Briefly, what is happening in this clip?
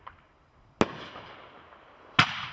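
Brothers Pyrotechnics Big V consumer fireworks cake firing its 2-inch shells one after another.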